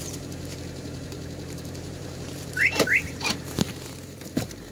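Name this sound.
car engine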